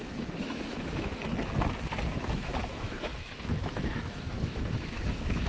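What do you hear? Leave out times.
Wind buffeting the camera microphone over the rumble of mountain bike tyres on a dirt and gravel trail, with frequent short knocks and rattles from the bike going over rough ground.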